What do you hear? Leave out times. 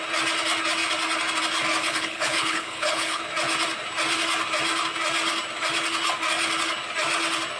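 Electric hand mixer running steadily, its beaters whipping softened butter in a plastic bowl, the sound swelling and falling in a regular rhythm.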